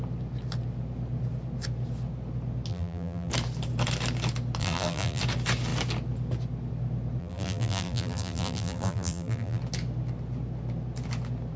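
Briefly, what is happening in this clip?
Small clear plastic bag crinkling and crackling as it is handled, in a few short spells.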